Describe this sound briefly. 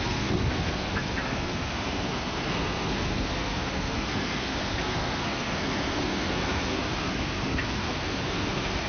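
Strong storm wind and rain, a loud, steady, even rush with no breaks.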